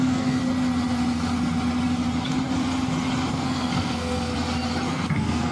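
Radio-controlled toy excavator running: a steady motor hum with a faint whine above it as the machine swings and works its boom and bucket.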